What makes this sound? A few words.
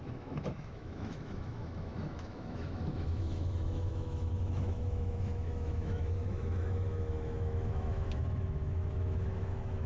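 outboard motor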